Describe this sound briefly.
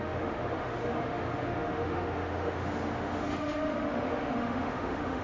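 Steady hum of a JR Kyushu 883 series 'Sonic' electric train standing at the platform with its doors open.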